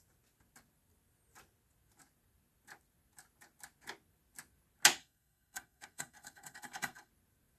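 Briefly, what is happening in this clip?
Irregular mechanical clicks and clunks from a Pyle PT-659DU dual cassette deck as its transport buttons are pressed and a cassette is handled in its tape well.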